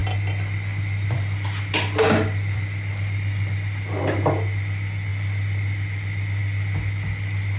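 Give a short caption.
Chopped onions going into hot oil in a large pot and frying with a faint sizzle.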